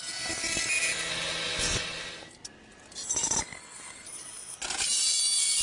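Wood lathe cutting: a hand-held turning tool, and later a bit in the tailstock, scraping into spinning hardwood, heard as a steady hissing scrape. It comes in several short stretches with abrupt cuts between them, and it is loudest near the end.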